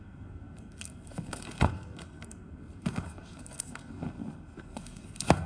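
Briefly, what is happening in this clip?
Plastic shrink wrap crinkling on a boxed coffee grinder as it is handled and unwrapped, with scattered sharp clicks and taps of the box on a rubber mat.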